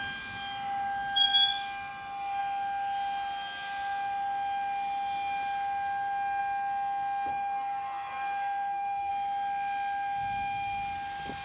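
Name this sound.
warning siren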